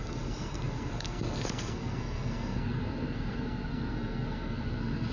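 Steady low rumble of a coach engine heard from inside the bus, with a couple of short knocks about a second in.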